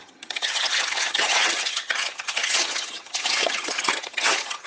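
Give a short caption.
Foil wrapper of a Panini Prizm basketball card pack crinkling continuously as it is torn open and peeled off by hand.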